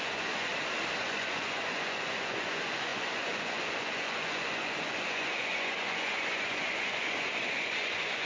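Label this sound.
rainstorm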